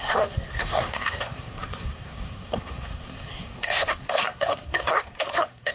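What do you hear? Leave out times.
Metal ladle scraping and clanking against a metal cooking pot as the biryani is stirred.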